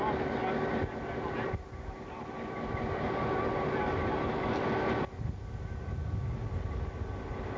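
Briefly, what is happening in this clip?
EMD GP-9 diesel-electric locomotive running at idle: a steady engine drone with a constant whine over it.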